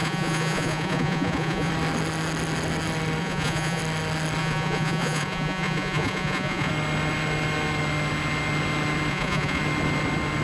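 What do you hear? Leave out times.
Bixler RC plane's electric pusher motor running steadily in flight, heard from on board as a constant hum-like whine over rushing air.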